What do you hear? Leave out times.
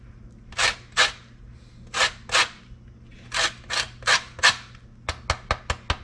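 Lemon rind being grated on a flat metal hand grater: short rasping strokes, mostly in pairs.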